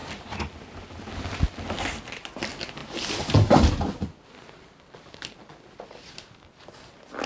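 Corrugated cardboard scraping and rubbing as an outer shipping carton is slid up off a large boxed toy playset, loudest between about three and four seconds in. After that come a few lighter knocks and scuffs as the cardboard box is handled.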